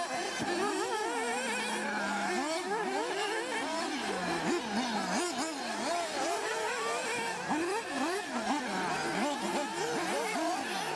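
Several 1/8-scale nitro off-road RC buggies racing together. Their small glow-fuel engines rev up and drop back over and over through the corners and jumps, giving many overlapping rising and falling whines.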